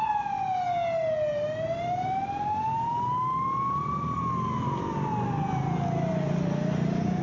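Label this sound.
fire engine siren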